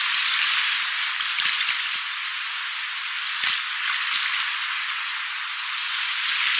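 Soft ocean waves: a steady hissing wash of surf that swells louder near the end, with a few faint clicks.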